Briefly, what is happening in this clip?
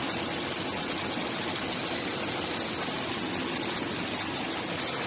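Helicopter engine and rotor noise heard from inside the cabin in flight.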